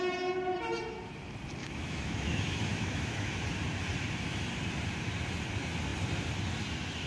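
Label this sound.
train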